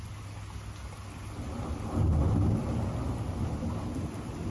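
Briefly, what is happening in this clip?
Rolling thunder rumbling through steady rain.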